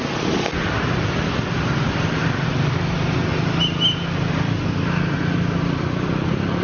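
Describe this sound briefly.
Airliner turbofan engines running on the ground as the jets taxi: a steady low rumble with a broad rushing hiss.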